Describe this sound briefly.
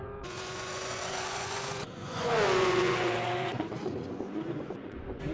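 Porsche 911 GT3's naturally aspirated flat-six with an Akrapovic exhaust, accelerating hard at high revs. Its pitch climbs through the gears and drops at each shift, in several cut-together passes.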